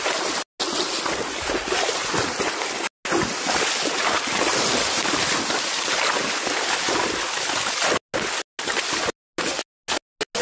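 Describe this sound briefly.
Horses wading through shallow floodwater, hooves splashing and sloshing steadily, with wind on the microphone.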